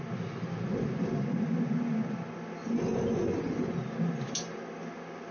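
The motorized tilting display of a grandMA2 lighting console being moved, a low uneven mechanical rumble in two stretches, about a half and two and a half seconds in. A sharp click of a key or latch comes at the start and further clicks come near the end.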